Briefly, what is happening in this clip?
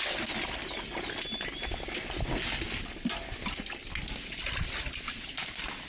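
Tilapia flapping in a wet mesh seine net while hands sort them out: irregular slaps and rustles of fish and net. Short bird chirps come now and then in the background.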